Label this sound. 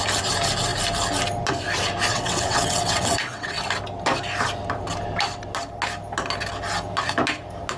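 spatula on pan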